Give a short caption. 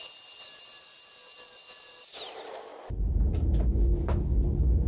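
Angle grinder running with a steady high whine while a screw spun in a cordless drill is ground down against it, necking the screw so a small socket will fit over it.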